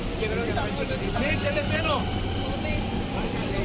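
Steady low rumble inside a crowded Mexico City Metro car, with passengers' voices heard in short snatches over it.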